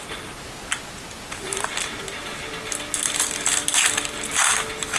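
Trading cards being handled and flipped through by hand, with a single sharp click about a second in, then crisp rustling and crinkling of cards and plastic that comes in several quick bursts over the last two seconds.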